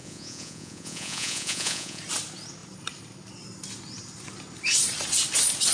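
Monkeys moving about with faint pattering and tapping, then a few short, louder rustling bursts near the end.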